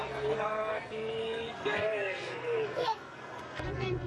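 Voices of bus passengers with long held, sliding notes, as in singing, over the steady low drone of the moving bus.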